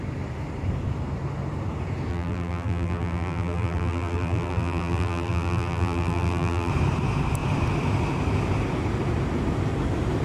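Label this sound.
diesel locomotive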